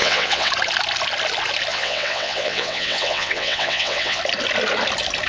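Steady trickle of water running through a small homemade drop riffle sluice whose riffles are packed with unclassified rock. There is a soft thump near the end.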